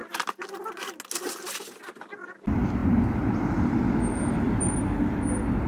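Rustling and small knocks of a backpack being packed, then, after a sudden cut about two and a half seconds in, a steady low outdoor rumble of street traffic that swells briefly near the end, with a few short high bird chirps.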